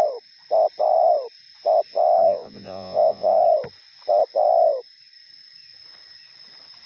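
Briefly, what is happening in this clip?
Spotted dove cooing.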